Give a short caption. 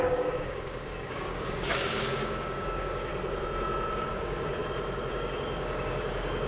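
Branson tractor's diesel engine running as the tractor drives down the trailer ramps and across the pavement.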